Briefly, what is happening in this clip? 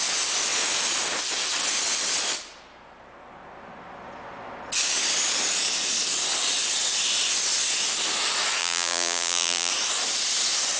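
High-pressure steam cleaner's gun hissing in long steady blasts of steam.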